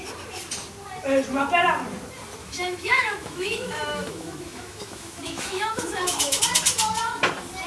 Couloir de la SEGPA, collège de Saint-Estève, Pyrénées-Orientales, France - Couloir de la SEGPA, devant la classe de M. Combes
Dans le couloir de la SEGPA, devant la classe de M. Combes.
Preneur de son : Anthony.
18 February, 14:40